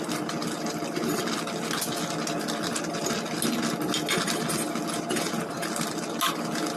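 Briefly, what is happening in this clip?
A metal utensil stirring wet fish and tomato sauce in a pot.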